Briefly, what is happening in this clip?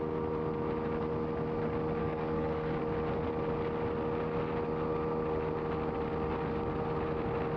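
Motorboat engine running steadily at an unchanging cruising speed, a constant drone over the rush of water and wind.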